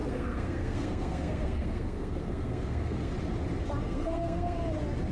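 A young girl singing softly to herself without clear words, with a drawn-out held note about two-thirds of the way through, over a steady low rumble of room noise.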